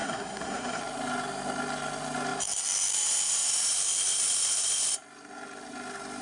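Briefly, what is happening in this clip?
Bench grinder running steadily with a motor hum.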